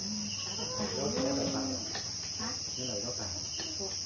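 A steady, high-pitched chorus of crickets. Short bits of a voice come through about a second in, and again around three seconds.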